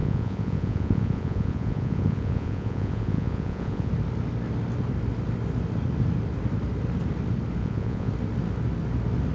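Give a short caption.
Steady low hum and hiss of room background noise, with a few faint clicks.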